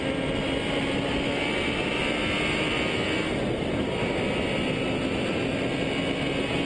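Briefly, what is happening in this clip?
A vehicle driving at speed: steady rushing road and wind noise with the engine running underneath, its pitch slowly rising as it accelerates.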